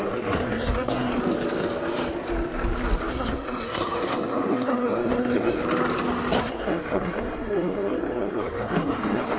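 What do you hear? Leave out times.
Electric motor and gearbox of a 1/12-scale MN86K G500 RC car running, a steady whine with gear chatter and rattles from the chassis.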